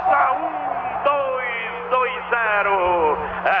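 A man's voice talking without pause in a Portuguese radio football commentary, over a steady low hum.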